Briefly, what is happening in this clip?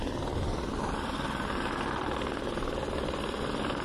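Military police helicopter flying nearby: a continuous rotor and engine drone that grows slightly louder over time.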